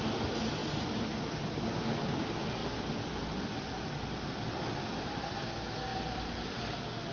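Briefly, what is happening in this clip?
Yellow-striped Chuo–Sobu Line local commuter train running into the platform and slowing.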